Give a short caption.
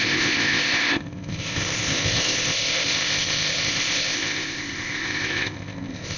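Power tool cutting into wood, running in long stretches broken by a few brief pauses where the tool comes off the work.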